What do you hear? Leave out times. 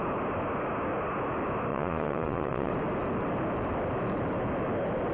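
Loud, steady rushing of air over the onboard camera's microphone on a model rocket climbing and coasting after liftoff, an even roar that does not change through the flight.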